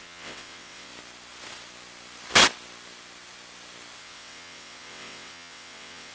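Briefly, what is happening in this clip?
Steady static hiss and low electrical hum on the audio channel of an analog FPV video receiver.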